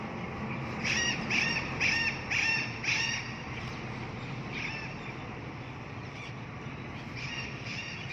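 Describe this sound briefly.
Birds calling outdoors.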